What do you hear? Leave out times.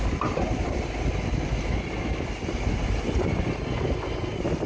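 Diesel engine of a rotary piling rig running with a steady low rumble, with a few metallic knocks as the rig handles a steel pile casing tube.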